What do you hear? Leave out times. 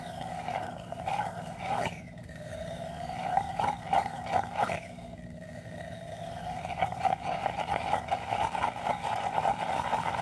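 Screaming gummy bear reaction: a fruit snack burning in molten sodium chlorate inside a glass test tube.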